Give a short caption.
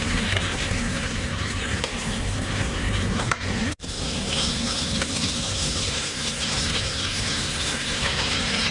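Bone-in steak frying in hot butter and oil in a cast-iron skillet: a loud, steady sizzling hiss that cuts out for an instant a few times.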